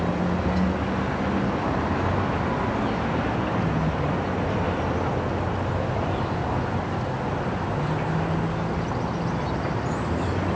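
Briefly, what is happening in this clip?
Cars driving over a railway level crossing just after a freight train has cleared it: passing engines and tyres over a steady rumble.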